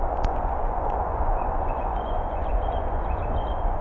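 Continuous rustling and handling noise with a low rumble on the microphone as a handheld camera is swung around in woodland. There is a sharp click about half a second in, and a few faint high chirps in the middle.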